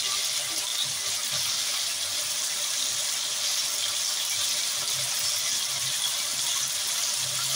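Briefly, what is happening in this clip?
Boneless chicken pieces frying in a little oil in a karahi: a faint, steady high sizzle, with a few soft clicks.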